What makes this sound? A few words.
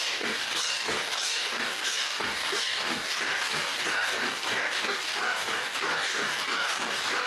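breathing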